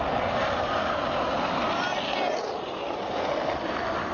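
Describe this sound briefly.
Skateboard wheels rolling steadily over asphalt, a continuous rough hiss.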